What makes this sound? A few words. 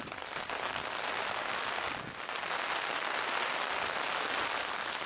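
rain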